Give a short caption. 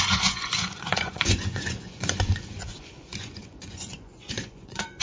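Hands handling small objects close to the microphone.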